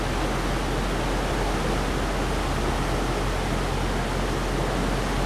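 Steady rushing of a stream's flowing water, an even hiss with no break.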